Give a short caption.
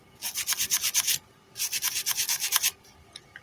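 Stiff brush scrubbing a car stereo's circuit board in two bursts of rapid back-and-forth strokes.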